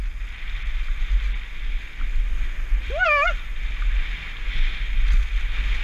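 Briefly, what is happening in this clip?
Wind buffeting a helmet-mounted action camera's microphone and mountain bike tyres rolling over a dirt trail on a descent.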